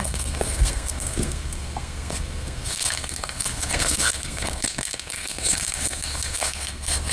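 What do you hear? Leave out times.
Clear cellophane wrap being peeled and torn off a cardboard box by hand, crinkling and crackling irregularly, with a few brief pauses.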